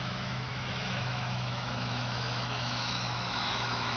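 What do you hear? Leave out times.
Farm tractor's diesel engine running hard at steady high revs under heavy load while pulling a sled: a loud, even drone that holds one pitch.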